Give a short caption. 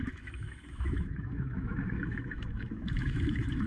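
Scuba diver breathing through a regulator underwater.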